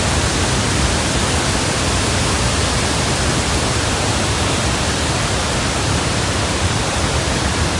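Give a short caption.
Waterfall in full spate and the rapids below it.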